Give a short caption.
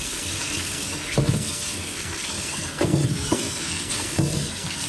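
Kitchen tap running into a stainless steel sink over a pile of oranges.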